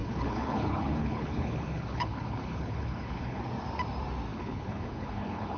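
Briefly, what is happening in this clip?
City road traffic: a steady rumble of passing cars.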